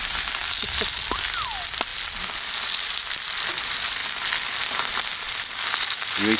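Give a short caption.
Steaks sizzling and frying in a hot cast-iron skillet over a campfire.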